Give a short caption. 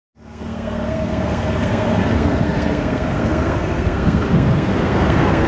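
After a moment of silence, street traffic fades in and grows louder: motorbikes and cars running and passing, a steady engine hum.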